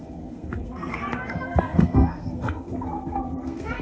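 Young children's high-pitched voices calling and chattering, strongest in the middle, with a couple of dull low thumps.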